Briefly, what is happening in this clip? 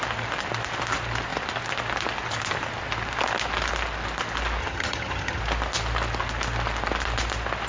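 Small wood campfire crackling, with many irregular sharp pops over a soft steady hiss.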